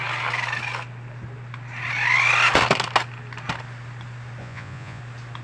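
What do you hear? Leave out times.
Remote-control toy monster truck's electric motor whirring in two spurts as it drives over a tiled floor.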